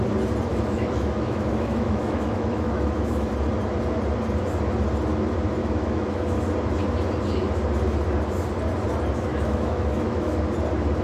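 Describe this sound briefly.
Rubber-tyred VAL automatic metro train running through a tunnel, heard from inside the front of the car: a steady low rumble with a constant electric hum on top.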